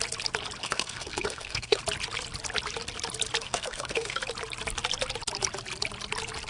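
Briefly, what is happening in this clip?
Running water trickling and splashing steadily, with a continuous patter of small gurgles and drips.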